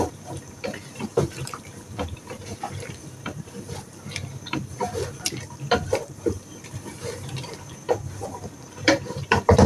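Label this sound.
spatula stirring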